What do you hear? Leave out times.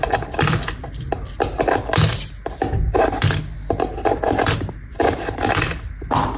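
Coins dropped one after another through the slot of a wooden money box, each landing with a short clink.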